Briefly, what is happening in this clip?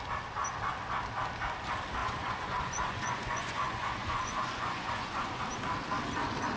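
Electric model train running steadily along the layout's track: an even whirring with rapid, regular clicking of the wheels on the rails.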